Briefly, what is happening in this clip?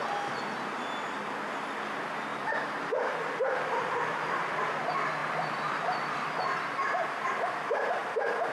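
Many dogs in a shelter's kennels barking at one another, with short, irregular barks and yips at different pitches that overlap.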